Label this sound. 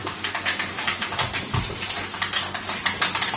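paper rustling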